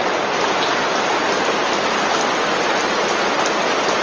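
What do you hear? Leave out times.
Steady rain falling onto shallow puddles and wet leaf litter: an even hiss of countless drops, with frequent sharp ticks of single drops splashing close by.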